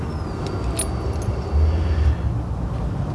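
Fiat Palio engine idling with a low steady rumble, just after new spark plugs were fitted to cure a misfire, while the ignition keys jangle on the steering column; a sharp click sounds about three seconds in.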